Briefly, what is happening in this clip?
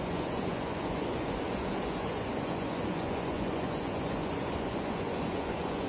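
Mountain river rushing over a low rock ledge in a wide cascade: a steady, even rush of falling and churning water.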